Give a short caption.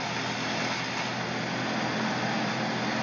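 Bandit brush chipper's engine running steadily under throttle while brush and branches are fed in and chipped.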